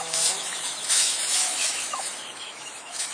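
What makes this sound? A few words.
rooster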